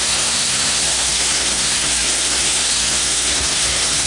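Chopped bacon sizzling in a frying pan, a steady hiss of spitting fat, with a soft low bump or two near the end.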